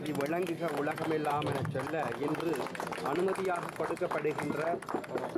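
Voices of people in a crowd talking, with a steady low hum underneath.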